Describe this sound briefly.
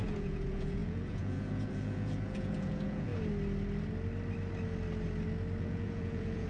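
Backhoe's diesel engine running with a steady whine over it.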